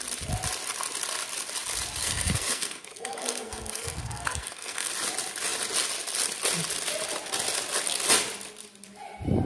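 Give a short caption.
Thin clear plastic bag crinkling as it is worked open and pulled off a wristwatch, with a few soft bumps of handling.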